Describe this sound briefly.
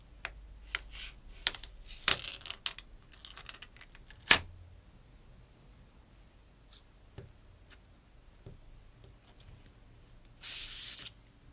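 Gloved hands handling a silicone watch band in a white card tray: a short rubbing scrape.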